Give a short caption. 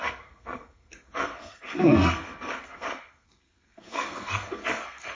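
Dogs panting close by in an uneven breathy rhythm.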